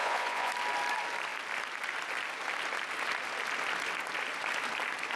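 Audience applauding steadily, a dense patter of many hands clapping. A thin steady tone, like a whistle, sounds over it for about the first second and a half.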